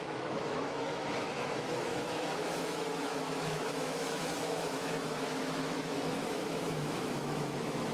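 Race car engines running at speed around the track, a loud, steady drone of several engines.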